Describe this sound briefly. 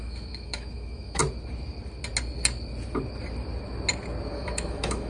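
Irregular small metallic clicks and clinks of a wrench turning a brake line fitting into an ABS hydraulic unit, a little at a time, over a faint steady high-pitched whine.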